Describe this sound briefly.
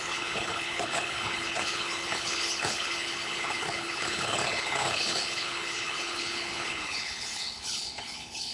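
Electric mixer beating dalgona coffee in a bowl: the motor runs at a steady pitch.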